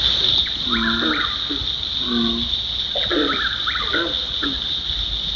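Beavers calling to each other: a run of short, nasal, pitched whines, several of them bending up or down, repeated every half second or so. A steady high-pitched chorus runs underneath.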